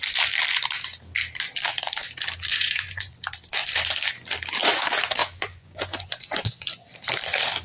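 A 2019-20 NBA Hoops foil trading-card pack being torn open and crinkled by hand, an irregular run of crackling that stops shortly before the end.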